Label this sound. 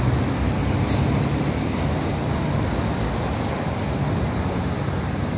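water fountain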